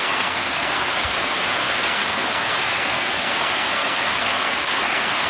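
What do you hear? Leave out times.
Steady heavy rain falling on garden tree leaves and the ground.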